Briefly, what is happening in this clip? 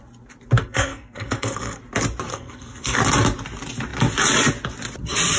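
Kitchen tap running hard into a bowl of raw chicken in a steel sink while the pieces are washed by hand.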